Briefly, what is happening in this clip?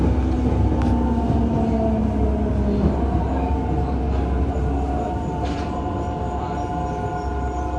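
Mitsubishi GTO-VVVF inverter and traction motors of a Yokohama Municipal Subway 3000A car, heard inside the car under way.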